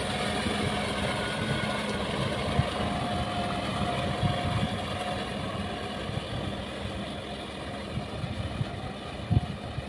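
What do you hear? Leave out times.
Kubota farm tractor's diesel engine running steadily under load while plowing a flooded rice paddy.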